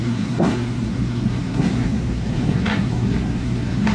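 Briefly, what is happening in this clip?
Wooden spatula scraping stir-fried vegetables out of a frying pan onto a plate of noodles: a handful of short scrapes and taps.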